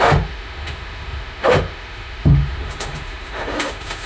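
A sealed white cardboard box being handled with gloved hands: two short scraping swishes as it is picked up and turned over, then a dull thump about two and a half seconds in, followed by faint rustling.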